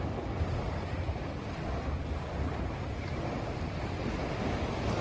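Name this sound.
ocean waves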